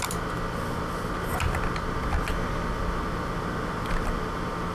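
A few scattered, separate clicks of a computer keyboard and mouse as a number is typed into a field, over a faint steady room hum.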